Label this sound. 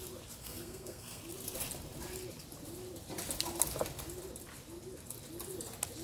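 pigeon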